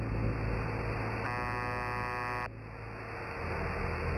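The Russian shortwave numbers station MDZhB, 'the buzzer', sending its buzzing tone: a buzz of about a second, heard once about one and a half seconds in and again starting near the end, with radio static hissing in the pause between.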